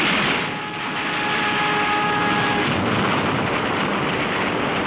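Aircraft engine noise: a steady, dense drone with a faint whine over it that stops about three seconds in.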